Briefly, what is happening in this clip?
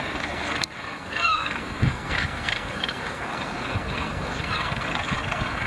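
A dense chorus of northern gannets calling at once overhead, many short harsh calls overlapping, over a low rumbling noise of wind and sea.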